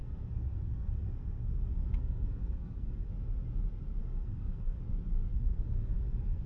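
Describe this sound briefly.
Steady low rumble of a car on the move, heard from inside the cabin.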